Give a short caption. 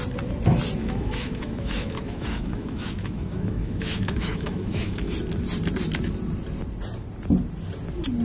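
Trigger spray bottle squirting cleaner onto window glass.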